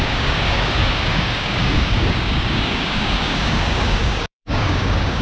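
Waterfall plunging into its pool, heard from just behind the falling water: a loud, steady rush. The sound cuts out for a moment about four and a half seconds in.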